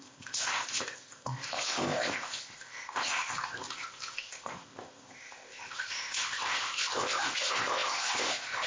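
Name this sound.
water splashing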